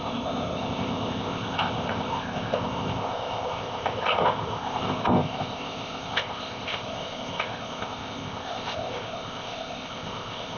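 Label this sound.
hand tools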